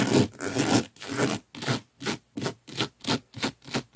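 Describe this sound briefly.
Fingers scratching and rubbing across the beaded surface of a finished diamond painting's resin drills, in quick repeated strokes.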